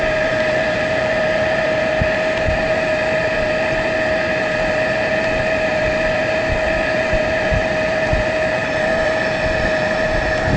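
Electric heat gun running steadily, blowing hot air to soften the battery box lid: a constant whine over rushing air. A few soft knocks come through, most near the end.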